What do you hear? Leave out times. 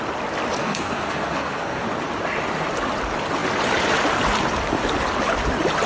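Shallow river running over a stony bed: a steady rush of water, with a few brief sharp clicks and short swells in level.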